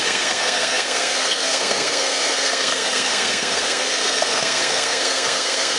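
Electric hand mixer running steadily at speed, its twin beaters churning creamed butter, sugar and egg in a plastic bowl; it winds down and stops near the end.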